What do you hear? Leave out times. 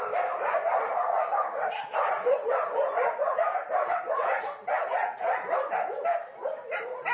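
A pack of dogs barking and yipping over one another in a continuous loud din.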